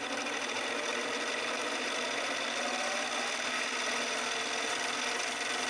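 Mini lathe starting up and then running steadily, its motor and spindle whirring, as a cloth is pressed against a turning steel bar to polish it to a shine.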